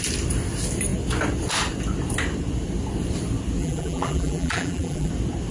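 Sublimation ink refill bottle draining upside down into an Epson ET-15000's ink tank, glugging as air bubbles up into it: a handful of short, sharp pops over a low rumble, with a knock near the start as the bottle is seated.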